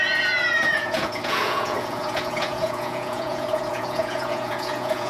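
A cat mewing in a quick run of short, high calls, ending about a second in with one longer, slightly falling mew; a steady hiss follows.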